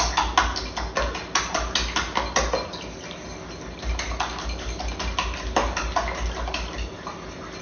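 A fork beating eggs and yogurt in a small bowl, a quick run of clinks against the bowl about four or five a second. It pauses for about a second near the middle, then resumes and thins out near the end.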